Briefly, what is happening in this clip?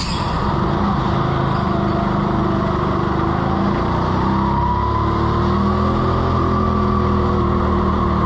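Go-kart engine running hard at an onboard position, its note rising and falling as the kart accelerates and lifts through the corners, with tyres squealing now and then on the slippery floor.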